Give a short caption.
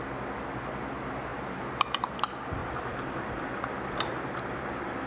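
A metal stirrer clinking against the side of a glass measuring cup while stirring liquid plastisol.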